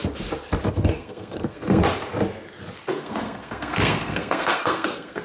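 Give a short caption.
A heavy panelled wooden door, taken off its hinges, being carried and set up against a doorway: a run of irregular knocks and thunks as it bumps the floor and frame.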